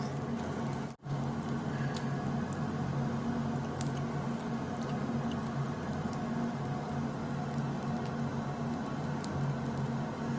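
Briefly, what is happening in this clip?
Marinated duck meat and garlic sizzling on a hot tabletop barbecue grill grate: a steady sizzle with scattered crackles and a few louder pops, over a low steady hum.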